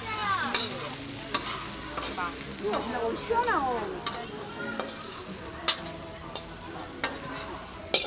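Metal spatula scraping and knocking against a wok as fried noodles are pushed out into a paper bowl, over a steady frying sizzle. Squealing scrapes come in the first half and a run of sharp taps follows.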